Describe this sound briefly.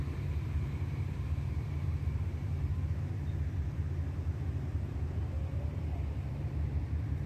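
Diesel-hauled passenger train pulling out of the station, its coaches rolling past with a steady low diesel hum.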